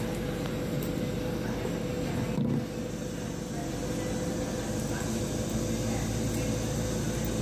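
A single short, dull thump about two and a half seconds in, over a steady background hum with a faint constant tone.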